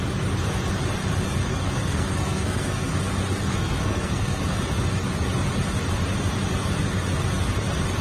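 Light airplane's engine and propeller heard from inside the cockpit in flight: a steady drone with a low hum under an even rushing noise.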